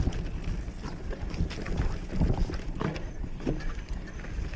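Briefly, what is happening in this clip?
Mountain bike riding along a dirt singletrack: tyres rolling over dirt and stones and the bike rattling and knocking over bumps, with wind buffeting the microphone in a steady low rumble.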